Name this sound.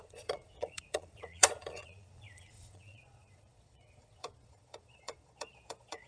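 brake master cylinder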